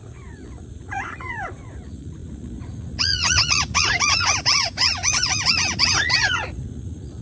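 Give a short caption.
Bird calls from a trapping lure.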